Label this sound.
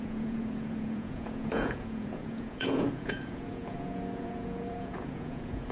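clinks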